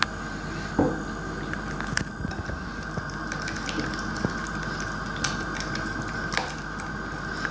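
Silicone spatula stirring beaten eggs with sautéed leek and potato in a glass bowl: soft wet squishing, with a few light clicks of the spatula against the glass.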